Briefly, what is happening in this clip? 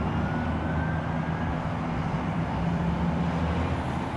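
A siren wailing, its pitch rising and falling slowly over a steady low rumble.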